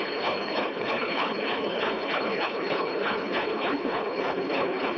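A model steam locomotive running around the layout track, making a rapid, even clicking about five times a second over a thin, steady high whine.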